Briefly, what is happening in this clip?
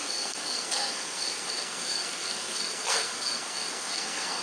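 A man retching and vomiting.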